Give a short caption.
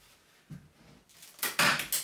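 Hand-held staple gun firing staples through fleece fabric into a fibreglass-covered polystyrene frame.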